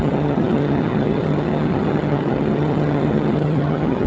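Steady low drone of a ferry's engines and deck machinery, a constant hum with several low tones over a rushing haze.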